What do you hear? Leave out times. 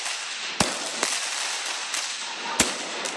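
Aerial fireworks bursting.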